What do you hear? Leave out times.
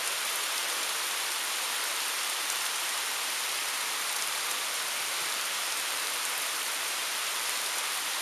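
Heavy rain pouring steadily onto trees and the ground, a constant hiss.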